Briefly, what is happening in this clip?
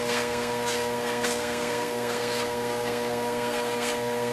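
A faint steady hum made of several steady tones, with occasional faint, brief scuffs and taps scattered through it.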